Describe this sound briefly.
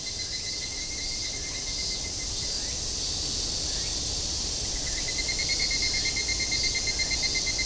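Summer evening cicada chorus.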